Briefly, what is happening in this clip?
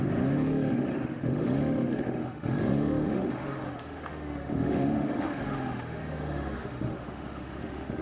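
BMW M4's S55 twin-turbo straight-six revved in a series of throttle blips.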